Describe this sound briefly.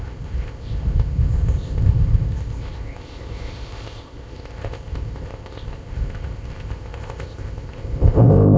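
Thunder during a heavy storm.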